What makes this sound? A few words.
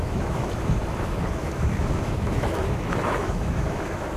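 mountain bike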